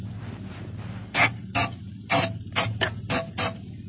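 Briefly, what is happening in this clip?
Aerosol cleaner sprayed in short hissing bursts into a car's throttle body to loosen stubborn dirt.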